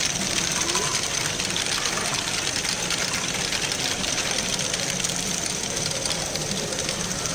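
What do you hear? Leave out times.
Many motorised LEGO Great Ball Contraption modules running at once: a steady, dense clatter of small plastic balls rattling through lifts, conveyors and chutes, with the fine ticking of LEGO gears and mechanisms.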